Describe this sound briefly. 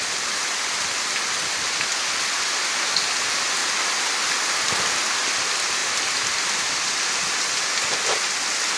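Heavy monsoon rain pouring steadily onto dense bamboo and tree foliage, a continuous hiss of drops.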